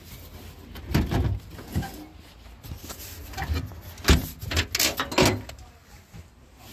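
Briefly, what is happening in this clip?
Sheet-metal toolbox being handled and carried: irregular knocks, clanks and rattles.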